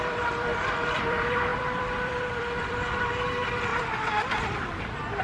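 Radio-controlled speed boat running at speed across a lake, its motor a steady high-pitched whine that wavers and dips briefly about four seconds in.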